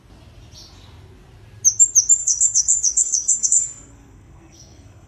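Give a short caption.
Flowerpecker (kemade kepala merah) singing: four fast runs of high, thin notes that each slide downward, about ten notes to a run.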